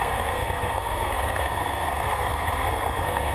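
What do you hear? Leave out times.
Off-road race vehicle's engine running steadily at speed, with tyre and gravel noise, heard from inside the caged cockpit.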